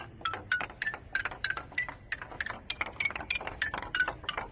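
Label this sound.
wooden ball run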